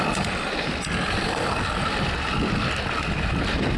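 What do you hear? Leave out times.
Electric mountain bike riding over a dirt trail: steady rolling noise and rumble from the tyres and frame, with a few sharp clicks of rattle, and wind buffeting the microphone.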